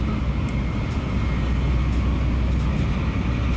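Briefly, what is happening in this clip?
Steady rumble of an HSL Sm5 Stadler FLIRT electric commuter train running at speed, heard from inside the passenger car, with a faint whine that drifts slowly in pitch.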